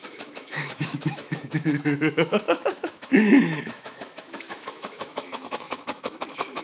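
Boxer dog panting fast and evenly, several breaths a second, tongue out and tired from the heat. From about half a second in, a louder wavering voice-like sound joins it, loudest around three seconds in.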